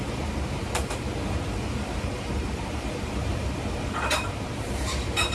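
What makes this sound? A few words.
pot and bottles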